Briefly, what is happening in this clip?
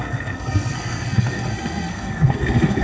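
Underwater breathing of a scuba diver through a regulator.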